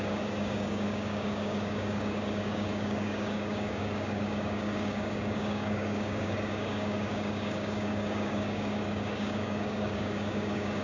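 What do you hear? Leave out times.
Borewell drilling rig running steadily under load as the drill rod turns in the bore, a loud heavy engine note.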